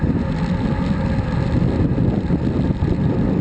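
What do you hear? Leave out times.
Wind buffeting the microphone of an action camera on a moving bicycle, a loud steady rumble.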